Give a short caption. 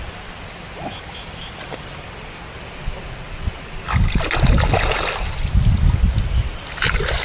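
Shallow muddy paddy water sloshing and splashing as someone wades and digs with his hands in the mud.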